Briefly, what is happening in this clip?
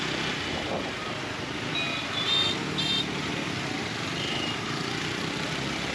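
Yamaha R15M and surrounding motorcycles running in slow, crowded city traffic, a steady mix of engine and road noise.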